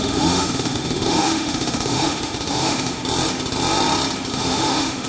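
Small 50cc two-stroke mini trail bike engine, a pull-start grass-cutter-type engine, running steadily just after being pull-started, its note swelling and easing slightly.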